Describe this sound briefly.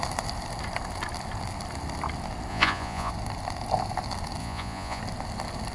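Ghee frying in a pan on a gas stove with mustard seeds, cumin and chillies in it: a faint steady sizzle with a few scattered sharp pops and ticks.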